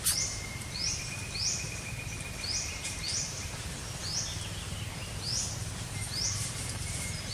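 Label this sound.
bird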